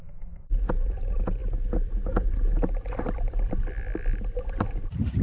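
Underwater sound among short-finned pilot whales: a steady low rumble of moving water with irregular sharp clicks, a few a second, and a louder low rush just before the end.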